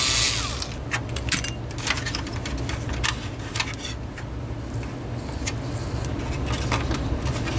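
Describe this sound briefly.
Hands handling the plastic housing of a window fan during reassembly: scattered clicks, knocks and rattles of plastic parts and wiring.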